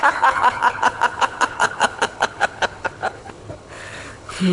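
A man laughing hard, rapid 'ha-ha' bursts about six a second that grow fainter and die out after about three seconds. Near the end comes one short vocal sound falling in pitch.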